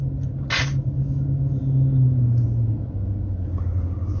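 Steady low hum inside a car cabin, with one short breath about three-quarters of a second in.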